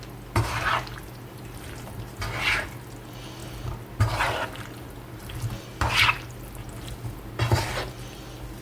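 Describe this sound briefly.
Plastic slotted spoon stirring and turning pasta in a non-stick pan.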